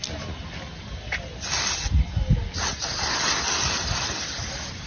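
Anessa aerosol sunscreen spray can being sprayed in two hissing bursts: a short one about one and a half seconds in, then a longer one of a bit over two seconds. A few low thumps come with the first burst.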